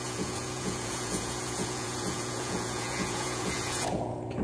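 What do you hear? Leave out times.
Espresso machine pump running steadily with a hum while a double shot extracts through a bottomless portafilter.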